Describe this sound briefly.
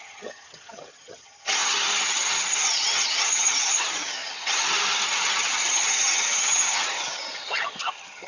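Small handheld electric circular saw cutting wooden planks.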